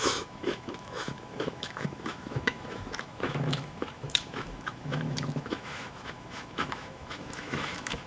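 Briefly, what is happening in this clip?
Mouth-close crunching and chewing of a bite of crisp fried-tortilla tostada: faint, irregular crunches and wet chewing clicks.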